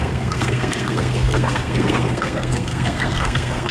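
Shallow water sloshing and trickling, with many small splashes, as a red drum is held in the shallows to revive it after release. A steady low hum runs underneath.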